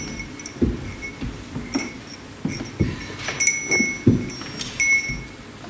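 A small hand bell rung lightly again and again at uneven intervals, each ring a brief high tone, with a few dull low thumps in between.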